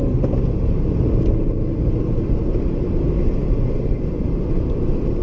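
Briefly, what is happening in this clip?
Ford Focus RS Mk3's turbocharged 2.3-litre four-cylinder engine running hard on track, heard from inside the cabin together with heavy road and wind noise.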